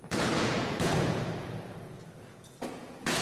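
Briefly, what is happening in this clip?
Volleyball being hit over and over: about six sharp smacks, some in quick pairs, each ringing with the long echo of a large gymnasium.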